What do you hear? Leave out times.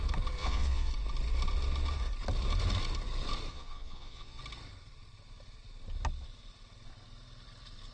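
Engine of a homemade two-wheel-drive ATV running as it crawls through swampy ground.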